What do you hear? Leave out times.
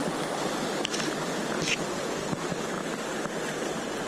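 Fast mountain river rushing over rocks: a steady, close rush of whitewater in shallow pocket water.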